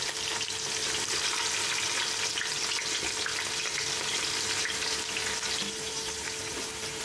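Freshly added sliced onions sizzling in hot oil with whole spices in a large pot, a steady dense crackle of fine pops.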